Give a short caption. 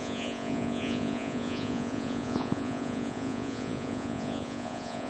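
Steady low electrical or machine hum.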